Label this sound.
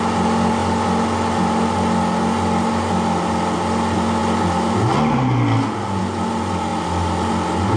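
car engine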